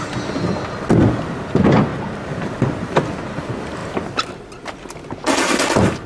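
Two car doors slamming shut about a second apart, then a few light knocks, and near the end a brief hiss that ends in another thud.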